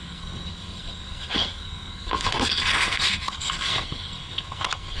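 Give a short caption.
Kukri chopping into a boot on a wooden log block.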